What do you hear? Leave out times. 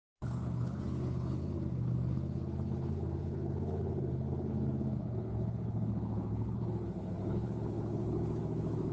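Mega trucks' engines running and revving as they drive through a grassy mud field, the blue truck's diesel blowing black smoke.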